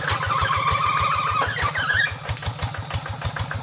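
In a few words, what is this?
tractor engine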